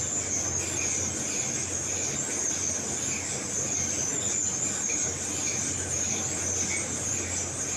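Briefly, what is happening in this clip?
Steady high-pitched whine over a low hum, the background of a garment factory sewing floor, with a few faint clicks.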